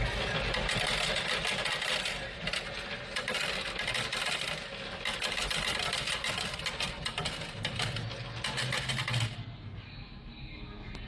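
Coins clattering out of a slot machine's hopper into its metal payout tray, in several quick bursts of metallic clinks that stop near the end.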